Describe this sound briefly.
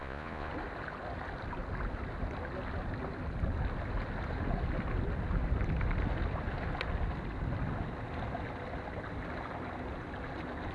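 Outdoor wind and water noise.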